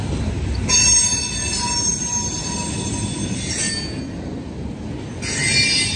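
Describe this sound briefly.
Norfolk Southern freight cars, including autoracks, rolling past close by with a steady low rumble of wheels on rail. High-pitched wheel squeal comes and goes in several stretches.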